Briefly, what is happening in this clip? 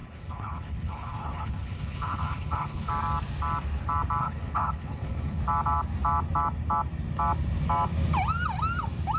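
Police siren sounding a series of short horn-like blasts.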